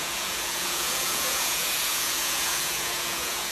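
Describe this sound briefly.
Handheld salon hair dryer running steadily as hair is blow-dried: an even rush of air with a faint steady hum underneath.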